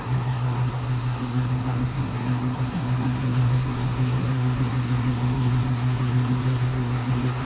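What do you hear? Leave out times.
Freshly built Gen 2 Ford Coyote 5.0 L DOHC V8, swapped into a 1995 Mustang GT, idling steadily on its first run.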